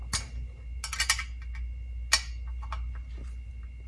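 Small sharp metallic clicks and ticks of a hex key (L key) turning a screw into a plastic footrest bracket. There is one click about a third of a second in, a quick cluster about a second in, another just past two seconds, and lighter ticks between them.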